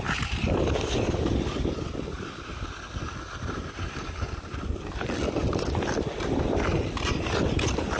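Ice skate blades striding and gliding on natural lake ice, with irregular scrapes and clicks from the strokes over a steady low rumble. The strokes ease off into a quieter glide in the middle, then pick up again near the end.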